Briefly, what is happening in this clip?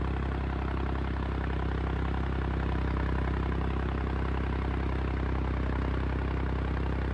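John Deere 5310 tractor's three-cylinder diesel engine running steadily at about 1300 rpm under load, pulling a cultivator through the soil.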